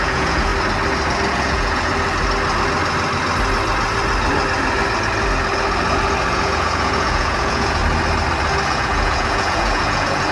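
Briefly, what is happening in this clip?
Armoured police vehicle's engine idling steadily, a constant low drone with a steady hum.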